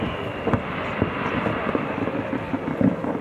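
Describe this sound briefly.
Fireworks display going off: many sharp bangs and crackles, irregular and close together, over a steady rushing hiss from fountains and rising comets.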